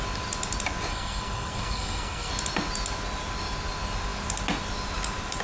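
A handful of computer mouse-button clicks, the sharpest near three seconds and near five seconds in, over a faint steady hum and hiss.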